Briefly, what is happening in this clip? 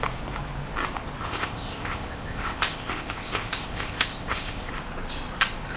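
Close-miked eating by hand: chewing and lip smacking in many short, soft clicks, over a steady high-pitched drone of insects.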